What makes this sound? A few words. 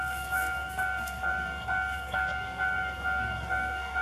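crossing bell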